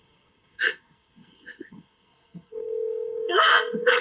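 Ringing tone of an outgoing phone call: a steady single tone that starts a little under two and a half seconds in and holds for about two seconds. A few short voice sounds come over it near the end.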